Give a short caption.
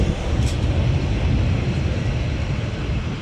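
Passenger coaches of a departing train rolling past close by, a steady rumble of wheels on the rails.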